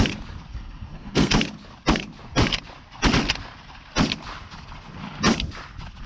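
Shotguns firing at a flock of Canada geese: about nine sharp reports over five and a half seconds, some in quick pairs.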